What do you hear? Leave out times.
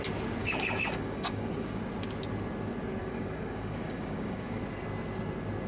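Combine harvester running steadily while cutting wheat, its engine and threshing machinery a constant hum as heard from the cab.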